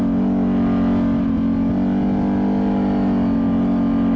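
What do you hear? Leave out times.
Side-by-side UTV engine running in a steady drone while driving, heard from on board the vehicle.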